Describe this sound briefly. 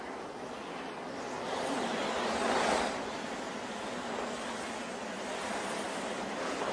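A steady wash of rushing noise, like ocean surf, with gentle surges.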